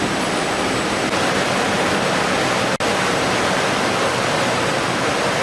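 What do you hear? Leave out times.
Steady rush of running water and machinery from a fish-processing line: conveyors running while water flows through the fish chutes, an even noise with no distinct strokes or rhythm.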